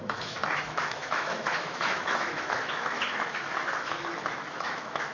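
Audience applauding: dense clapping that fills in about half a second in and thins out near the end.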